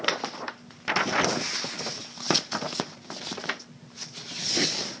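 Sheets of paper rustling as they are handled and shuffled, in two stretches, with a few light taps.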